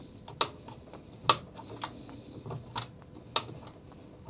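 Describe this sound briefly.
Small hand ratchet with a hex bit clicking as it turns a trimmer guard screw.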